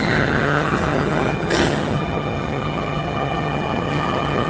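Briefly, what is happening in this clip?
A subway train running in the tunnel out of sight, with a steady rumble of wheels on rails.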